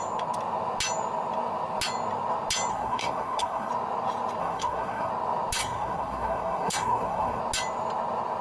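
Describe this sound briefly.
Hand hammer striking a hand-held tool set on a hot steel knife blank.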